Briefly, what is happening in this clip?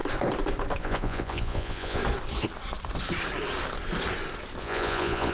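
Cardboard end flap of a large monitor box being pulled open by hand: irregular scraping, rustling and crinkling of cardboard and packing, with small clicks.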